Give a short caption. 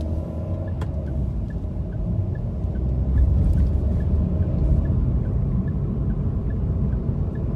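Car driving in city traffic, heard from inside the cabin.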